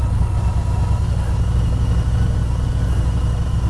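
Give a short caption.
Honda CTX1300 motorcycle's V4 engine running at low road speed, a steady low rumble mixed with wind buffeting on the microphone.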